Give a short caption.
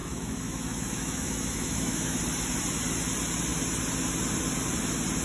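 Automatic soft-touch car wash running: a steady hiss of water spray over the hum of its pump motors.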